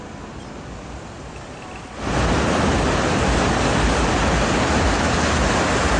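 Ocean surf breaking and washing around the shallows: a moderate rush at first, then, a little over one and a half seconds in, it turns suddenly much louder into a steady, full roar of surf.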